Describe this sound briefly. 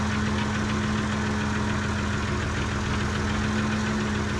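Renault farm tractor's diesel engine running, heard from inside the cab.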